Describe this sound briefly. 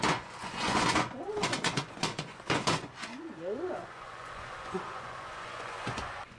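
Metal baking pans clattering as fresh-baked baguettes come out of the oven: a quick run of sharp clicks and knocks from the perforated baguette tray and sheet pan.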